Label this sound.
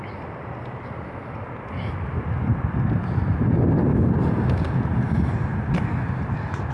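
wind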